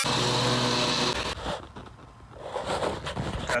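Bobcat XRZ Pro RS zero-turn mower's engine running: loud and steady for the first second and a half, then dropping to a much fainter rumble.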